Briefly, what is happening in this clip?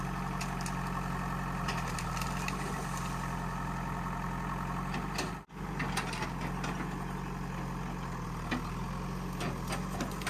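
JCB 3DX backhoe loader's Kirloskar diesel engine running steadily while the bucket tears through a bush and tree branches, with repeated cracking and snapping of wood.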